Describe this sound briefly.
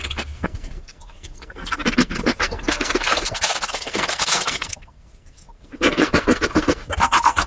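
Close-miked eating sounds.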